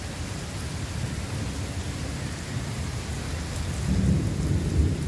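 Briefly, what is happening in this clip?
Heavy rain pouring down in a thunderstorm, a steady hiss.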